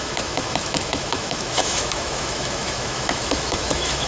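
Fingers tapping and rubbing a hard bracket fungus on a birch log, making light, sharp clicks: about nine over the first two seconds, then a quick run of four more a little after the middle.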